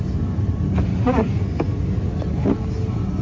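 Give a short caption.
Car driving on a snowy road, heard from inside the cabin: a steady low rumble of engine and tyres.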